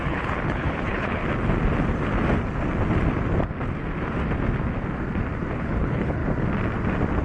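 Wind rushing over the microphone of a moving vehicle, with steady road and engine noise underneath; the wind briefly eases near the end.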